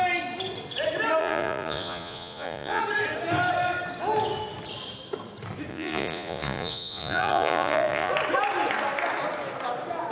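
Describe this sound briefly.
Basketball bouncing on a wooden gym court during play, with players' indistinct voices and calls. Everything echoes in a large gymnasium.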